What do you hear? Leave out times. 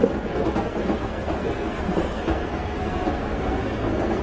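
Toei 5300-series commuter train running at speed, heard inside the passenger car.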